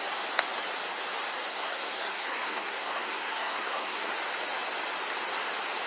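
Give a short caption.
Shallow river running steadily over stones, an even rushing of water.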